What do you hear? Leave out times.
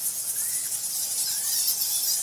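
A large bat colony roosting in a cave squeaks and chatters constantly in dense, high-pitched squeals.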